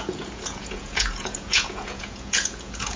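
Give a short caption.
Close-miked wet mouth sounds of eating mutton curry and bone meat by hand: irregular chewing, lip-smacking and sharp wet clicks.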